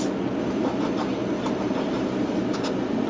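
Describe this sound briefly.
Felt-tip marker drawing on a sheet of paper: a run of short, scratchy strokes as lines and small dashes are sketched.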